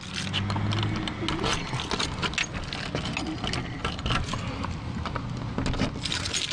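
A bunch of keys jangling, with quick irregular metallic clicks and rattles as a key is worked in a keyed brass doorknob lock that is being stubborn to unlock.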